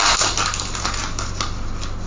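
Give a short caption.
Plastic wrapping on trading-card packaging crinkling and tearing as a sealed box or pack is ripped open.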